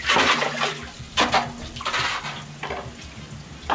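Water splashing and sloshing in a plastic bucket as it is dipped into a well and hauled up on a rope, in a string of short splashes.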